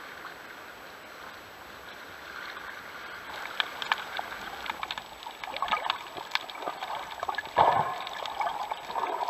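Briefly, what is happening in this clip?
Water sloshing and gurgling around a spearfisher's camera, first at the surface.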